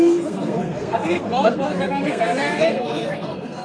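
Crowd chatter: many people talking at once, a babble of overlapping voices with no single speaker standing out.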